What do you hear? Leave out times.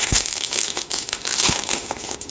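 Baseball card pack wrapper crinkling as it is torn open by hand.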